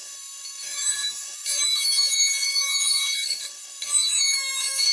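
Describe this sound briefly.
Dremel 4000 rotary tool running with a steady high whine, its grinding bit pressed against a steel tool blade in a string of short gritty grinding strokes as the blade is sharpened.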